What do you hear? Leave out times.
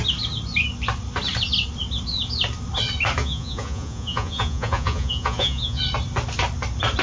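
Young chicks, a couple of weeks old, peeping in short high chirps, with scattered sharp taps and clicks over a steady low hum.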